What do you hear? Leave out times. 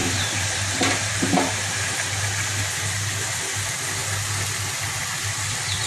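Chicken pieces and potato chunks frying in mustard oil in an aluminium kadai, a steady sizzle throughout.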